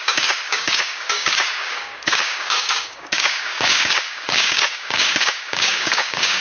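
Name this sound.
rifle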